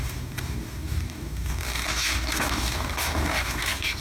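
Paper pages of a children's picture book being turned and handled: faint rustling with a few soft flicks, mostly in the second half.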